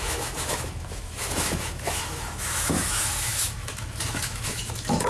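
Cardboard box and plastic wrapping rustling and crinkling as a boxed LED flood light is lifted out of its packaging, with a few sharp knocks about five seconds in.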